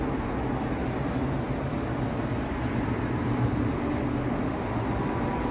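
Steady low rumble with a faint hum in a concrete parking garage, unchanging throughout.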